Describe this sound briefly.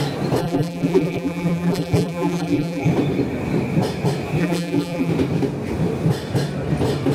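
JR Yamanote Line electric commuter train running: a loud, steady rumble full of quick clatter from the wheels on the track.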